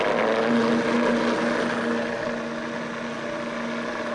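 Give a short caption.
Vitamix blender motor running steadily on its lowest speed while olive oil is poured into the spinning berry-vinegar purée to emulsify it into a dressing.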